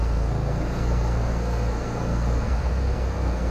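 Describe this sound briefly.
Bobcat skid steer's diesel engine running steadily under load while its loader arms carry a welded steel feeder frame.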